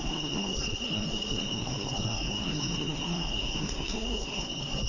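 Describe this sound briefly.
Crickets trilling steadily.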